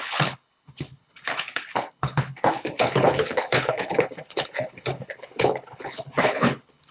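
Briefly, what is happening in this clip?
A cardboard box of hockey card packs being opened and the packs handled.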